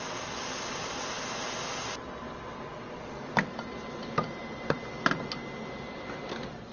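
Hot-air rework station blowing a steady hiss onto a laptop motherboard, cutting off abruptly about two seconds in. It is followed by a few light, sharp clicks of metal tools on the board.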